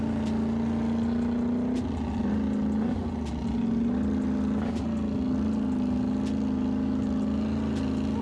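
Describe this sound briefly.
Polaris Sportsman 850 High Lifter ATV's parallel-twin engine running at a steady trail-riding speed, its pitch dipping and recovering as the throttle is eased off and back on a few times, over a hiss of wind and tyre noise.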